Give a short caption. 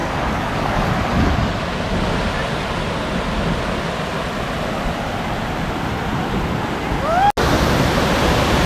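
River water rushing over rocks toward the lip of a waterfall: a steady rushing noise, heaviest in the low end, with some wind on the microphone.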